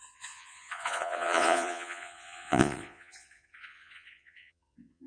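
Freshly popped popcorn poured from a metal pan into a plastic bowl: a rustling tumble of kernels with one sharp knock near three seconds in, then it fades to faint scraping.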